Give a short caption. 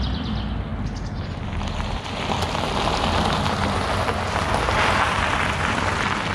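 Tesla Model Y electric car rolling slowly past on asphalt.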